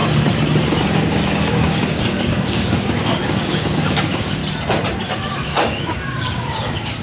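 A rake worked through palay (unhusked rice) drying on a concrete road, with a few sharp strokes in the second half. A low steady hum fades away, and birds chirp.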